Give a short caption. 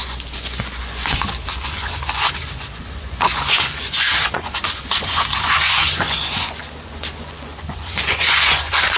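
Pages of a hardcover picture book being turned by hand: faint paper rustles and swishes, with a few light clicks and taps as the book is handled.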